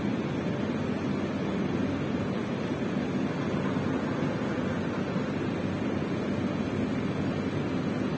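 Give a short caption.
Rotogravure printing press running at production speed: a loud, steady, unbroken machine noise.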